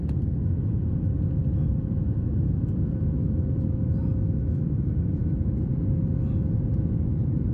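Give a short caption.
Inside the cabin of a Boeing 737 MAX 8 climbing after takeoff: the steady low roar of its CFM LEAP-1B engines and the rushing air, with a faint steady hum running through it.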